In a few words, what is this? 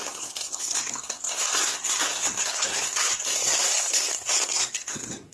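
plastic bag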